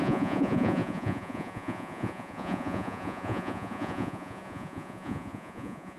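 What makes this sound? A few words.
tractor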